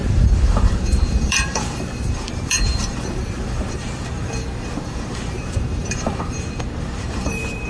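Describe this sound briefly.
Scattered sharp steel-on-steel clinks as the English wheel's acme-threaded jack screw is turned down by hand with its tube handle in the steel post. About five clinks stand out.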